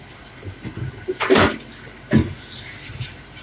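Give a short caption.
Sharp knocks in a kitchen.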